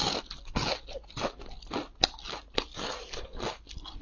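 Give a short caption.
Close-miked eating: crunchy bites and chewing of a crisp pan-fried coriander and zucchini pancake, broken by several long, loud slurps of noodles from a bowl of soup.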